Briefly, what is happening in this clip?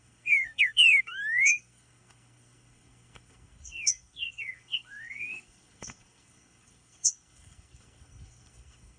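Green-winged saltator (trinca-ferro) singing.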